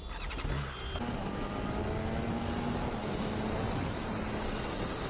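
BMW S1000RR's inline-four engine revving hard as the bike accelerates from a standstill up through the gears, with the pitch climbing in the first second and then running at high speed under a dense rush of noise.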